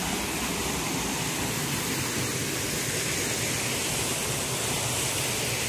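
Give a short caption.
Dolgoch Falls waterfall.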